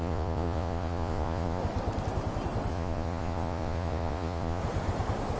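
Royal Enfield Meteor 350's single-cylinder engine running at low revs with an even, fast thump, under a steady rushing noise as the motorcycle rolls slowly over a rocky track.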